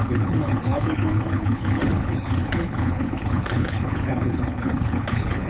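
A boat's engine running with a steady low hum.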